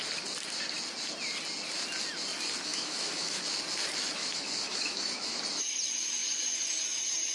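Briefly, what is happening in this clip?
Insects chirping in a steady high-pitched chorus, with a few short bird chirps.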